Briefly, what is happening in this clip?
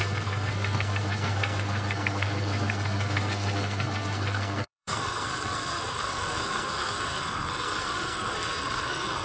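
Engine lathe with a four-jaw chuck. It starts with a few light metal clinks as the work is set up.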